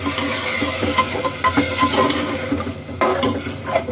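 A metal spoon stirring watery curry gravy in an aluminium pressure cooker: it scrapes along the pot and gives several sharp clinks of metal on metal.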